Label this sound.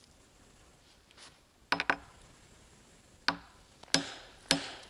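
tool strikes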